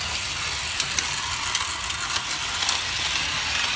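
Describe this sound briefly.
Large-scale garden model train running on outdoor track: a steady low motor hum under a hiss of wheels on rail.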